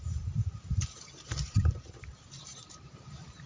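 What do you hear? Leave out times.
Handling noises while a small freshly caught fish is taken off the hook: scattered low thumps and rustles.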